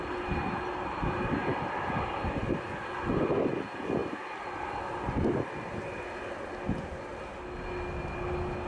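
Jet airliner engines running with a steady whine over a broad rush, while gusts of wind buffet the microphone, strongest about three seconds in.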